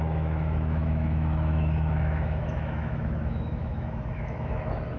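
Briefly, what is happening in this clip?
Low engine drone of a passing aircraft.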